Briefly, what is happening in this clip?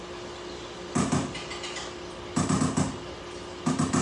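A wooden spoon knocks and clacks against a metal stockpot as red pepper paste is worked into the soup and stirred. It comes in short clusters of taps.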